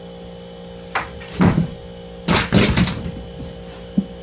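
A cat knocking against a wooden kitchen cabinet and scrambling away across a tile floor. A sharp knock comes just under one and a half seconds in, then a flurry of scuffs and knocks, and a last light tap near the end.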